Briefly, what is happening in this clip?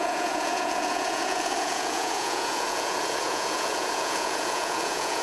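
Home-built twin-spool gas turbine turboshaft engine, built around a turbocharger, running and spinning a propeller: a loud, steady rush of air with a high turbine whine.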